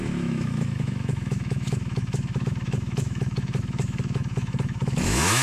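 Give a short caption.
Yamaha RX 135's single-cylinder two-stroke engine idling with a fast, even beat.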